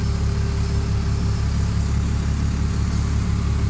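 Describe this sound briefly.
Diesel bus engine idling steadily while stopped, heard from inside the passenger cabin.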